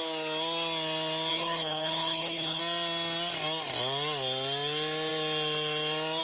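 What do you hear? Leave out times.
Husqvarna 3120XP two-stroke chainsaw running at full throttle while cutting through a thick trunk.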